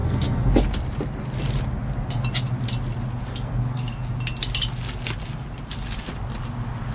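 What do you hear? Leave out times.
A steady low vehicle engine hum runs throughout.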